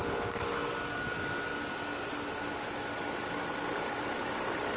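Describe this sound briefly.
2017 Carrier Comfort Series 2.5-ton heat pump outdoor unit starting up, which the owner says has a failing run capacitor.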